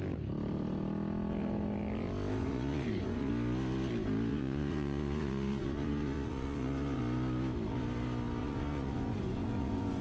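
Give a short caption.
An off-road vehicle's engine being ridden, its pitch climbing and dropping again and again as the throttle is opened and closed.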